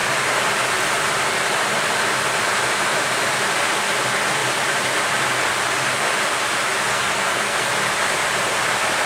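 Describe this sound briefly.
Hot air rework gun blowing: a steady, even hiss that does not change.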